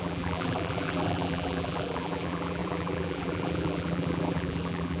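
Steady road traffic noise of a busy city street: a low, even rumble of passing cars.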